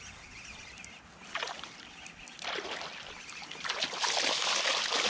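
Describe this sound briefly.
A hooked speckled trout thrashing and splashing at the water's surface beside a kayak as it is reeled in and lifted out.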